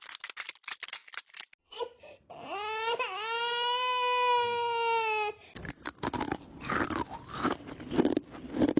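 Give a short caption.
Ice cubes being crunched, bite after bite, in quick irregular crunches.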